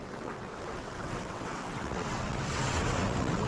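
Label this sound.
ocean surf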